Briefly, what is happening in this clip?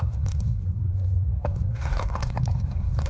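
A plastic toy shovel digging into a gravel pile: repeated scrapes and crunches of small stones and dirt, some tipped into a plastic toy dump truck, over a steady low hum.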